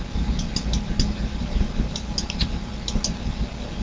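Scattered faint computer-mouse clicks, some in quick pairs, over near-silent room tone: picking the corners of crossing-selection windows.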